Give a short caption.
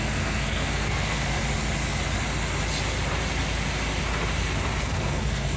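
High-pressure water gun spraying a concrete mixer truck: a steady hiss of the jet over an engine running steadily underneath.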